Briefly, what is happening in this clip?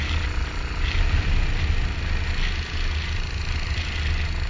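Kawasaki KLR dual-sport motorcycle running on the move over a rough gravel road, with tyre and gravel noise and rattling.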